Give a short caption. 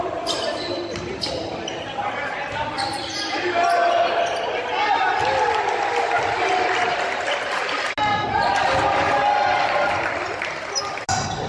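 Live gym sound of a basketball game: a ball bouncing on the hardwood court among shouting players and spectators, echoing in the large hall.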